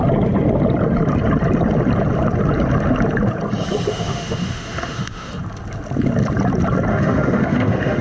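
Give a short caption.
Scuba diver breathing through a regulator, heard underwater: long bubbling rumbles of exhaled air alternating with shorter, thinner hissing inhalations, repeating in a steady cycle of several breaths.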